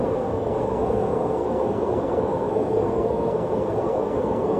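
Hot air rework station blowing a steady stream of hot air, its fan giving an even rushing hum, while it reflows the solder joints of an iPhone 11 logic board's interposer.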